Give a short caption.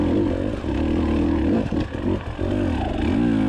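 KTM 300 XC-W TPI fuel-injected two-stroke dirt bike engine under way on a rough trail. Its pitch climbs and falls repeatedly with the throttle, with several brief drops where the throttle is closed.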